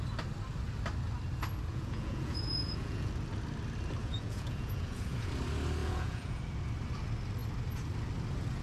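Street traffic: a steady low rumble of engines going by, swelling briefly about five and a half seconds in, with a few sharp clicks.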